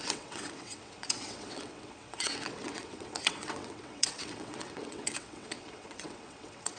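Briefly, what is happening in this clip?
A large stainless pot of eggs at a rolling boil, bubbling with small knocks as the eggs jostle. After a short gap, a tap runs with a steady hiss.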